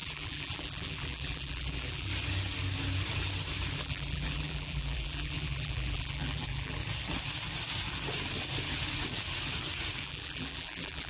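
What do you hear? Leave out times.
Shell-on shrimp frying in hot oil and golden fried garlic in a frying pan: a steady sizzling hiss, with the light scrape and click of chopsticks stirring them now and then.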